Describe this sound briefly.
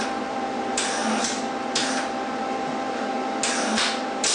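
Electric arc welder laying short welds on a steel angle-iron frame.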